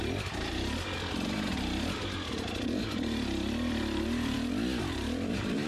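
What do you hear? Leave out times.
KTM 300 XC two-stroke dirt bike engine running at low revs.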